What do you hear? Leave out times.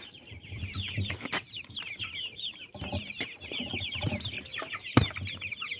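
Flock of hens clucking and chattering as they crowd around feed.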